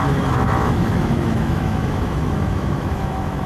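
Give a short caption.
Yamaha R15 V3's 155 cc single-cylinder engine accelerating hard.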